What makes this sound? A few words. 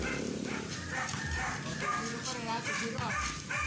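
dog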